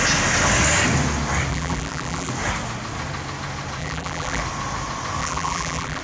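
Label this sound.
car engine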